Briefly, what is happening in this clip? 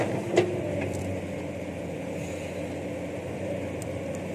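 Komatsu PC200 hydraulic excavator's diesel engine running steadily, with several loud clatters of rock and earth.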